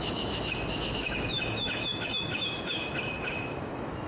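A songbird singing a quick, even series of repeated chirps, about four a second, that stops shortly before the end.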